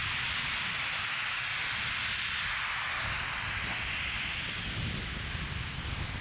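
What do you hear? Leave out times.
Wind rumbling unevenly on the microphone of a skier moving downhill, over a steady hiss from snowmaking guns blowing across the slope.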